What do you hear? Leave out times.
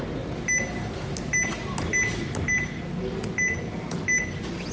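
Kyocera TASKalfa 3212i copier's touch panel beeping as keys are pressed.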